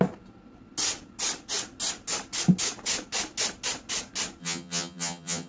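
Trigger spray bottle of Homstar MAX range hood cleaner squirted in quick succession, about four short hissing sprays a second, starting just over half a second in, putting foam onto the greasy metal mesh of range hood filters. A light knock comes just before the spraying.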